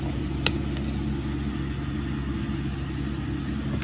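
A steady low hum with a single sharp click about two-thirds of a second in, from a plastic DVD case and its discs being handled.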